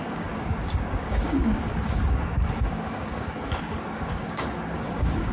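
Close-up eating by hand: fingers scraping and gathering rice on brass plates, with scattered small clicks and soft low thumps. In the second half steel tumblers are lifted for drinks, adding a sharp click or two.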